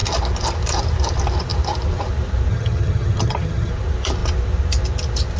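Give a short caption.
Laptop bottom-cover screws being driven in with a small precision screwdriver.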